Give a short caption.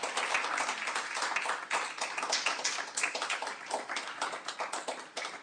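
Small audience applauding.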